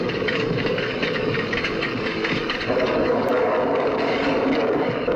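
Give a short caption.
Electrical laboratory apparatus on an old black-and-white film soundtrack, giving a steady loud buzzing roar.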